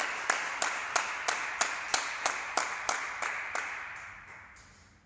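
Spectators applauding after a point, with sharp, evenly timed claps about three a second that fade away over the last second or two.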